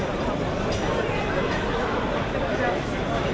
murmur of many voices, from restaurants and cafes, heard on Place d'Armes.
(Olympus LS5, Primo EM172)
Luxemburg City, Luxembourg, 4 July 2014, 21:35